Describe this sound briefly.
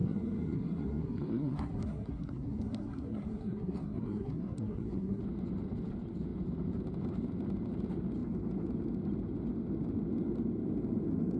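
Boeing 737 airliner landing, heard inside the cabin: a steady loud rumble of engines and rushing air through touchdown and the rollout along the runway with the ground spoilers raised.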